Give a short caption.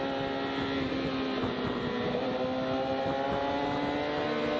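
Sport motorcycle's engine heard from on board at track speed, its pitch climbing and falling several times as the rider accelerates and backs off through corners.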